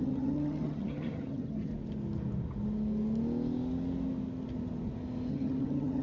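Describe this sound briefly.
Infiniti G37S's VQ37VHR V6 with aftermarket intake and exhaust, heard from inside the cabin, revving up and dropping back over and over as the car accelerates and brakes through a cone course.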